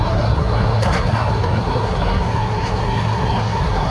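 Steady low rumble of outdoor background noise with a faint, steady high tone, and one light click about a second in.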